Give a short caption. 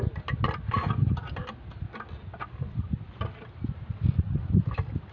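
Thin steel rebar being bent into stirrups with a hand bending bar on a pinned wooden jig: irregular metallic clinks and taps as the bar and rod knock against the pins and each other, over a steady low rumble.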